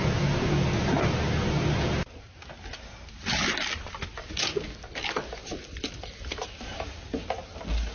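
A steady noise with a low hum that cuts off abruptly about two seconds in. It is followed by quieter, irregular footsteps and knocks as someone walks carrying a basket, with one sharper knock about four and a half seconds in.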